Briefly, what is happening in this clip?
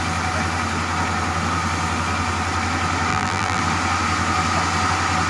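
Band sawmill running steadily, its drive hum and blade noise constant while timber is sawn.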